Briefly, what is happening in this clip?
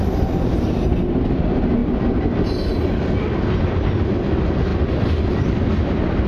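Long freight train of autorack and tank cars rolling steadily past close by: continuous rumble and rattle of steel wheels on rail.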